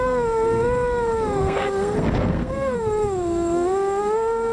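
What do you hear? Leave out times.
Emax Nighthawk 250 racing quadcopter's brushless motors and props whining, the pitch swelling and dipping as the throttle changes through the turns.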